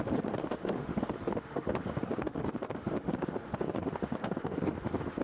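Wind buffeting the microphone from a moving car, a continuous irregular rumble and crackle over the car's road noise.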